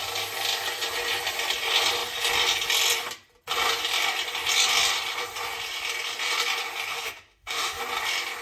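Cordless drill with a gold drill bit boring through an aluminium gate post, enlarging a pilot hole. It runs in three spells with two short pauses and stops near the end.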